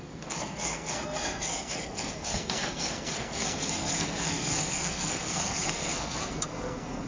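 Ice-shaving machine shaving a block of ice into flakes: a rapid, rhythmic rasping scrape, several strokes a second, starting about half a second in and stopping near the end.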